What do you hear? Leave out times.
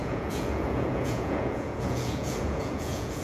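MTR Island Line M-Train electric multiple unit running between stations, heard from inside the passenger car: a steady loud rumble of the train under way.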